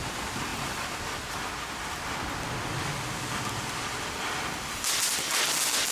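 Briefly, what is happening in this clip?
Category 1 firework fountain burning.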